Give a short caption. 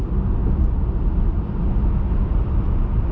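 Car driving at highway speed: a steady low rumble of tyres on the road and engine, with no letup.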